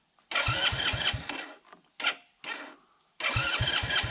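Stalled pit-bike engine being cranked on its electric starter in two tries of about a second each: the starter whirs and the engine turns over in quick even thumps without catching.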